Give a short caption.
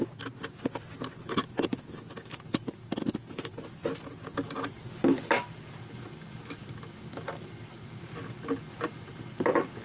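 Steel wrenches clinking against each other and against the hex nut on a floor pump's plunger rod as the nut holding the leather gasket is worked loose.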